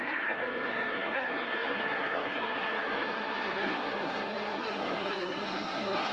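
A British Airways Boeing 747-400's four Rolls-Royce RB211 turbofans at climb power just after takeoff, passing low overhead. The sound is a loud, steady jet roar with a high whine that slowly falls in pitch.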